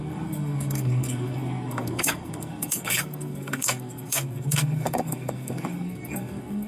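Sharp metallic clicks and clinks, about half a dozen between one and a half and four and a half seconds in, as hand tools work the steel wire armour of an SWA cable, over a low hum.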